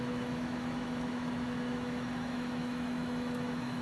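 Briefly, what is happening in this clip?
Steady low machine hum holding one pitch throughout.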